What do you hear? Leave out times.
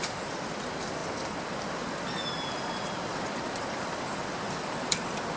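Steady outdoor background hiss of swamp ambience.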